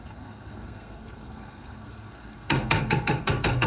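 Metal spoon clattering against the inside of a speckled nonstick pan while stirring, a fast, even run of clicks about six a second that starts a little under three seconds in.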